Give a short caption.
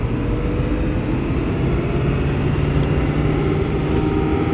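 2022 Ford F-450 pickup driving steadily at road speed: a steady low drone of engine and road noise.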